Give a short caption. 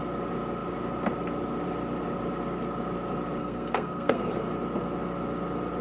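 Balzers HLT-160 dry helium leak detector running, a steady hum with a steady high tone from its pumps.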